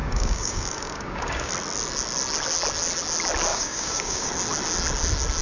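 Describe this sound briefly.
Wind buffeting the microphone with a low rumble.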